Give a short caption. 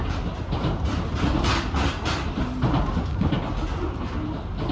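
Ichibata Electric Railway 7000 series electric railcar running at speed, heard from inside the cabin: a steady rumble of wheels on rail with frequent clicks from the rail joints.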